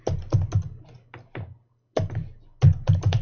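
Typing on a computer keyboard: a quick, irregular run of loud keystrokes, each click with a low thud, broken by a short pause about one and a half seconds in.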